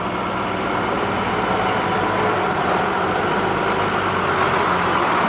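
Utility bucket truck's diesel engine idling steadily at the work site, a constant hum that fades in at the start.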